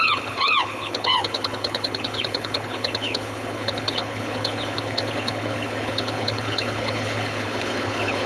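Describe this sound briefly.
Birds chirping.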